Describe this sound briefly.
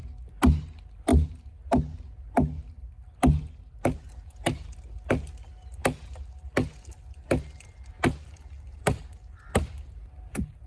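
Large Bowie knife chopping into a fallen tree limb.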